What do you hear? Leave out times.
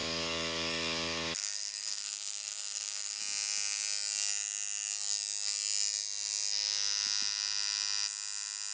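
Pen-style rotary tattoo machine running steadily with a buzzing whir as it shades skin.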